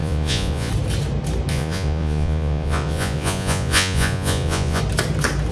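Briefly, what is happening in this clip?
Tarot cards being shuffled by hand: a run of irregular soft taps and flicks, a few of them sharper, over a steady low hum.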